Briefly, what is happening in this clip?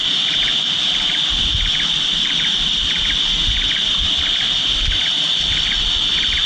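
Insects calling: a steady high-pitched trill.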